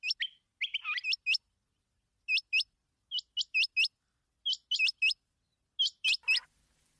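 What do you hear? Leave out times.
Rain quail calling: short, sharp, high notes, mostly in pairs, repeated over and over at an uneven pace. A faint low hum runs under the calls for two stretches.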